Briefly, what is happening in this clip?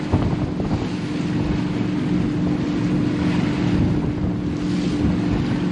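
Wind buffeting the microphone over the steady drone of a Carver 504 motor yacht's engines under way, with water rushing past the hull.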